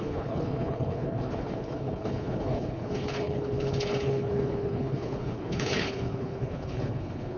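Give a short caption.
Inside an MCW Metro-Scania single-deck bus under way: the engine and driveline run with a steady low drone and a whine that drifts up and down in pitch as the speed changes.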